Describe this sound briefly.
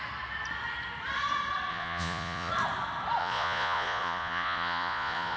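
Echoing gym din of an indoor volleyball match: many overlapping voices of players and spectators calling out, with a few sharp ball hits.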